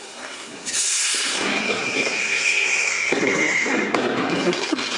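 Spanish Volador de Trueno stick rocket launching: a sudden rush about a second in, then a whistling tone that falls slightly in pitch as it climbs, and a sharp crack about three seconds in, followed by ongoing firework crackle.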